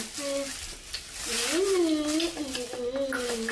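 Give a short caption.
A child humming a wandering tune in long held notes.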